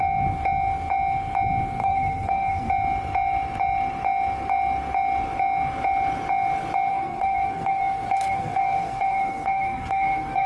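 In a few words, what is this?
level crossing bell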